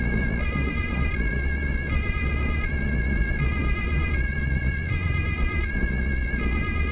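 German police two-tone siren (Martinshorn) switching back and forth between a high and a low pitch, about one change every three-quarters of a second. It is heard from inside a speeding car's cabin, over a steady rumble of engine and road noise.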